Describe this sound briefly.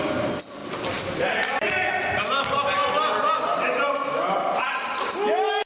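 Basketballs bouncing on a hardwood gym floor, with indistinct voices and shouts echoing in the large hall.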